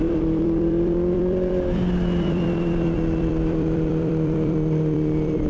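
Kawasaki Ninja ZX-4RR's 400cc inline-four engine running through an Austin Racing aftermarket muffler, cruising at steady revs. The revs dip slightly about two seconds in, then sink gently.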